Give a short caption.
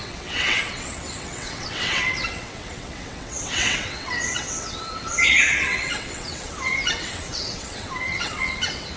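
Songbirds singing and calling.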